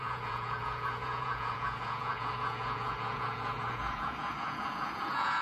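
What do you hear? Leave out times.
HO-scale model trains running on the track with a steady hum.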